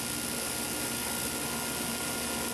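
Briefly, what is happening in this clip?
TIG (heliarc) welding arc on aluminum, buzzing steadily with a hiss through the final weld pass.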